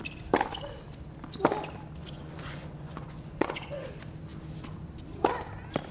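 Tennis ball being struck back and forth in a baseline rally on a hard court: four sharp hits, spaced about one to two seconds apart, over a faint steady hum of the stadium.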